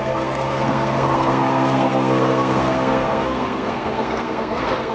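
MDS 28 two-stroke glow engine of a model power boat running at speed, a steady buzzing note that grows louder as the boat passes close about two seconds in, then fades as it moves away.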